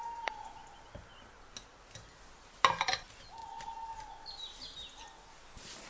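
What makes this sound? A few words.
kettle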